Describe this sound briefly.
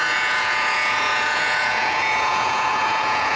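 HO scale model train running along the track, heard up close from a camera riding on it: a steady running noise with a steady high whine.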